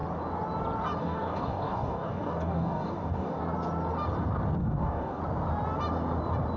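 Geese honking, several short calls spread through the clip, over a steady background hiss of wind and water. A couple of low dull thumps stand out as the loudest moments, one about two-thirds of the way in and one near the end.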